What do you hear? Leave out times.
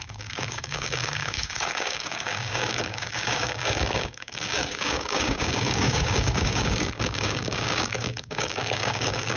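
Clear plastic packaging bags crinkling and tearing in hand as a wrapped headset and its coiled cable are handled, in irregular crackly handfuls with a couple of short pauses.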